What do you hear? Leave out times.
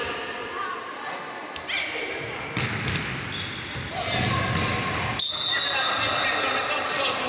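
Indoor youth football game in a sports hall: the ball being kicked and bouncing on the wooden floor, with players shouting, all echoing in the hall.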